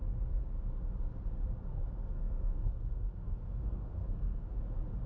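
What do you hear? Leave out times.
Steady low rumble of a car driving on a paved road, heard from inside the cabin: tyre and engine noise.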